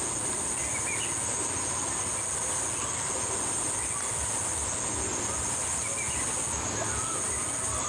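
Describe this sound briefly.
A steady, high-pitched chorus of trilling insects, with faint, scattered bird chirps.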